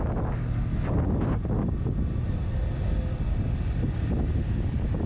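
Motorcycle riding at road speed, its engine and tyre noise heard steadily under wind rushing over the rider's microphone.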